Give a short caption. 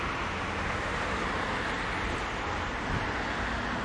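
Steady road traffic noise from cars and minibuses passing on a busy road.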